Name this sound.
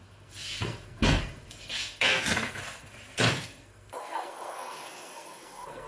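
water tap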